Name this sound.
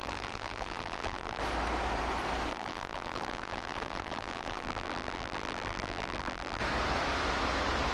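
traffic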